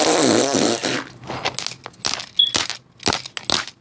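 Rough scraping noise for about a second as a plastic doll and hand rub against the recording device's microphone. A run of sharp taps and clicks follows, about eight in three seconds, as the dolls are handled and knocked on the wooden floor.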